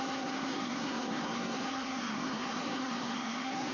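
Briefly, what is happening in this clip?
Creality K1 3D printer running a print at 300% speed.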